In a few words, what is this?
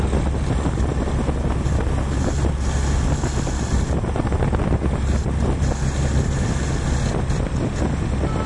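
truck horn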